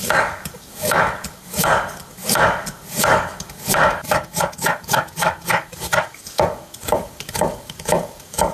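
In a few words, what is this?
kitchen knife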